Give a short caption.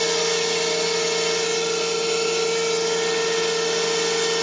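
Handheld electric power tool running steadily at speed, with a strong high whine over a hiss.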